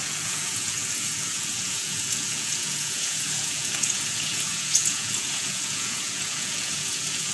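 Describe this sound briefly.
Gram-flour-battered stuffed chillies (chilli bajji) deep-frying in hot oil.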